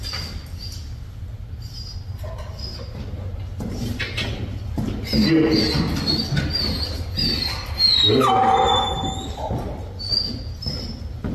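German Shepherd whining in short, high-pitched whimpers, over and over, while it heels beside its handler.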